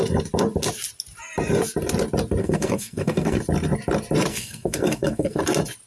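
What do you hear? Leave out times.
Pen writing quickly on a sheet of paper on a hard desk.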